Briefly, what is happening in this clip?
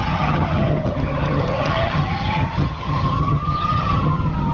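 Fire engine siren wailing.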